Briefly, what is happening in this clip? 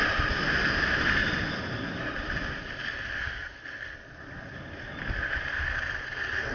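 Wind rushing over an action camera's microphone during a fast downhill ski run, mixed with the hiss of skis on packed snow.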